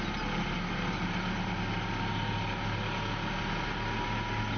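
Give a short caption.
Light dump truck's engine running steadily while its hydraulic hoist tips the loaded bed up to dump soil.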